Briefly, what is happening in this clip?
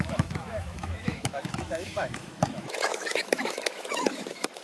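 Footballs thudding again and again as players head and toss them back and forth in a training drill, with the players' voices calling out over the knocks.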